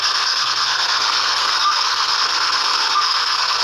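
Steady radio static hiss from a spirit box scanning radio channels, used to try to pick up spirit voices.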